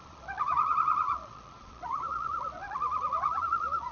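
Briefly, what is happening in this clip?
Common loon giving its tremolo call, a rapid quavering laugh repeated in three bursts.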